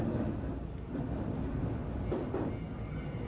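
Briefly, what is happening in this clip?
Nankai 8300 series electric train running, with a steady rumble, repeated clicks from the rails and a whine that rises slowly in pitch.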